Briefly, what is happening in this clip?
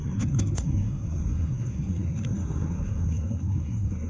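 Wind rumbling on the microphone over open water, with a thin steady high tone underneath.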